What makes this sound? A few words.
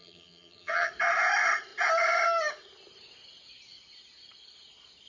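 rooster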